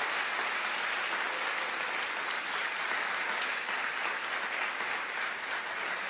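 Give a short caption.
Audience applauding steadily.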